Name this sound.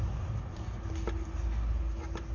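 rumble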